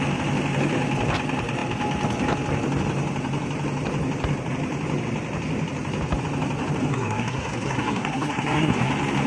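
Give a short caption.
Small single-cylinder diesel engine running steadily, driving a fabric and foam shredding machine.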